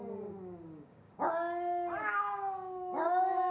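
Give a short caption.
Domestic cat yowling. One long wavering call sinks in pitch and fades, and after a short pause three more drawn-out wailing yowls follow. This howl-like call can be a sign of distress or loneliness.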